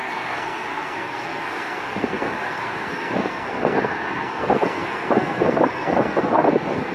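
Jet airliner engines at takeoff thrust as a twin-engine airliner departs: a steady rush, with irregular crackling coming in about two seconds in and loudest toward the end.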